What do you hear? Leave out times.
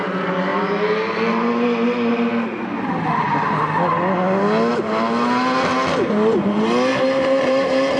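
Nissan S13 drift car drifting: its engine revs up and down in repeated sweeps while the rear tyres squeal and skid across the asphalt.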